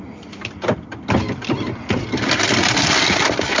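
Paper takeout bag rustling and crinkling as it is handled and opened. The sound starts about a second in and grows denser and louder toward the end, with many small crackles.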